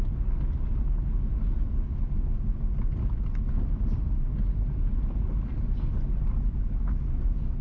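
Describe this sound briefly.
Steady low rumble of a car's engine and tyres on the road, heard from inside the cabin while driving slowly, with a few faint high-pitched tones now and then.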